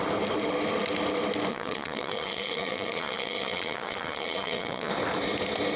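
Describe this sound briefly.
A vehicle engine running steadily under wind noise on the microphone, with many small knocks and rattles.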